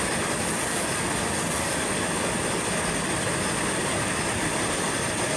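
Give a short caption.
Steady rushing background noise at an even level throughout, with a thin high-pitched whine running through it.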